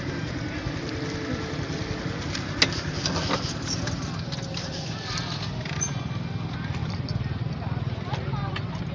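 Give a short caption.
Outdoor ambience at a busy motorbike lot: a steady low motorbike engine hum with people talking faintly in the background.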